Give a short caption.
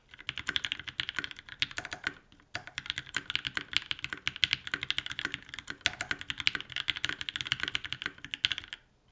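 Continuous fast typing on a CannonKeys Savage65 custom mechanical keyboard with lubed and filmed JWK Lilac linear switches, an FR4 plate and PBT keycaps: rapid keystrokes with a few short pauses.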